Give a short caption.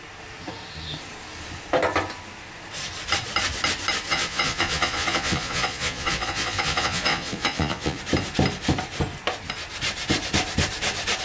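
Boiled beetroot being grated on the medium holes of a metal box grater.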